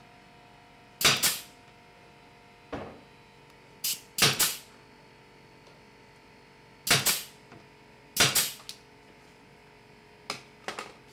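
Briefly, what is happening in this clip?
Pneumatic brad nailer firing brads into a wooden cabinet toe kick: about eight sharp cracks at uneven intervals, some in quick pairs.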